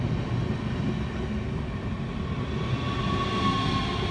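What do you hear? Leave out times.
Rhein-Ruhr-Express Siemens Desiro HC double-deck electric train passing close by.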